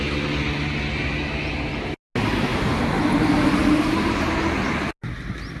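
Road traffic noise with a steady low engine hum, cut off briefly twice where separate short recordings join.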